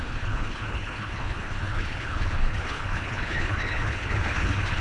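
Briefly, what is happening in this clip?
Wind rumbling on the camera microphone of a moving bicycle, over the steady hiss of expressway traffic running alongside the path. A few faint, short high chirps come and go.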